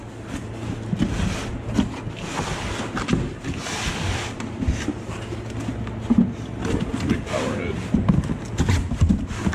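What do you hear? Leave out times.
Cardboard box being opened and unpacked: flaps and cardboard packing inserts rustling and scraping, with frequent knocks and thumps as the contents are handled.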